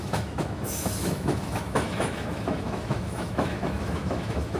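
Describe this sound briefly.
Narrow-gauge passenger train running along the track, heard from the open platform between cars: the cars' wheels clicking and clacking irregularly over the rails above a steady low rumble.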